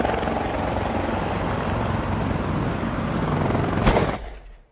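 Helicopter flying, its rotor beating steadily. About four seconds in comes a single sharp explosion bang, and then the sound dies away within a second.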